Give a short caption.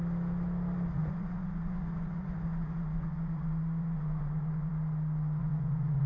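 Ford Focus ST 225 Mk2's turbocharged 2.5-litre five-cylinder engine and exhaust holding a steady drone at motorway cruising speed, heard inside the cabin over tyre and road rumble.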